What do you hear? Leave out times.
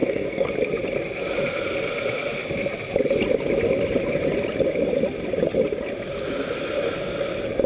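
Scuba diver breathing through a regulator, recorded underwater.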